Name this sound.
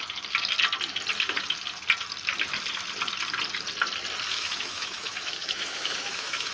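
frying food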